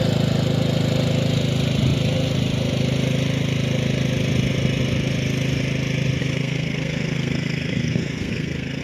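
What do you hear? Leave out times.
Lawn tractor's small engine running steadily while towing a box trailer across the grass.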